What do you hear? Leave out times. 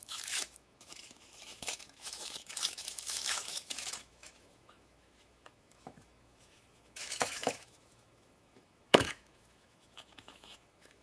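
Foil wrapper of a Kinder Surprise chocolate egg being torn and crinkled off in several bursts.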